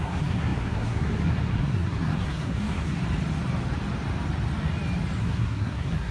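Steady low rumble of outdoor background noise, unbroken and without distinct events.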